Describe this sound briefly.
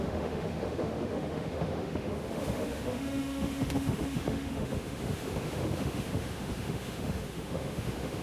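Small boat's outboard motor running steadily under way.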